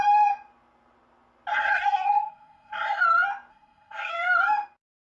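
Domestic cat meowing four times, each meow short and separate, under a second long.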